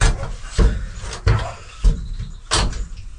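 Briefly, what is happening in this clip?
Irregular knocks and footfalls on the bare floor of an empty van.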